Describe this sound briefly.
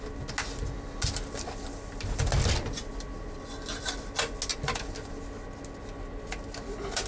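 Scattered clicks and knocks of a Dell E177FPb LCD monitor's sheet-metal chassis and plastic parts being handled and pressed into place during reassembly.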